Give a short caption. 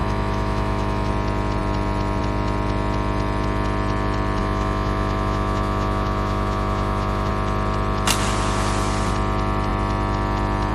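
Steady electrical hum with many overtones, from the sound or recording system.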